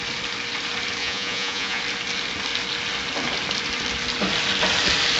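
Pieces of raw fish fillet sizzling in a little oil in a frying pan as they are seared. The sizzle grows louder over the last couple of seconds, with a spatula scraping and knocking against the pan as the pieces are stirred.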